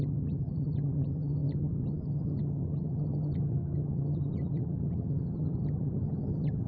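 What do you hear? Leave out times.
Steady low outdoor rumble with a bird calling over it again and again.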